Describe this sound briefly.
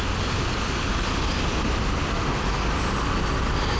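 Street traffic.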